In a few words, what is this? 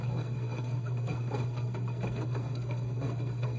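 hum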